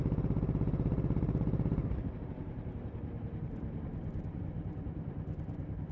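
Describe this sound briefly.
Honda Shadow 1100 V-twin motorcycle engine running.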